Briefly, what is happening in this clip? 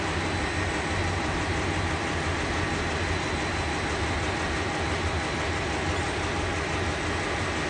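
Steady drone of running engine-room machinery aboard a ship, a low hum with a few constant high whining tones over it.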